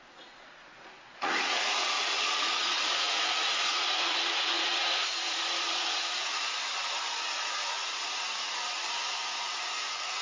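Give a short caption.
Bosch circular saw with a Diablo blade ripping a rectangular aluminium tube lengthwise.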